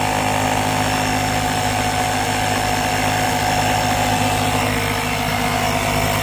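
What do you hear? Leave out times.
Built-in air compressor of an Everstart Maxx 800A jump starter running steadily and loudly, with strong air blowing freely out of the open hose end.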